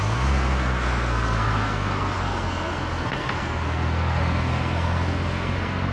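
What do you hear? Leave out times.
Airbus A330-200's two General Electric CF6-80E1 turbofans at takeoff thrust during the takeoff roll.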